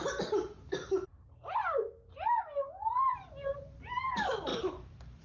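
A boy coughing in harsh fits, once near the start, again a second in, and again near the end, with a long wavering moan between the fits. It is an acted sick cough.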